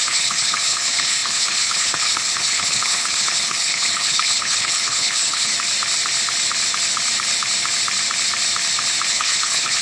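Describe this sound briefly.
Lego vacuum engine, a piston engine built from Lego bricks and driven by a vacuum cleaner's suction, running steadily at speed. Its plastic parts make a fast, even clatter over the steady rush of air drawn through by the vacuum cleaner.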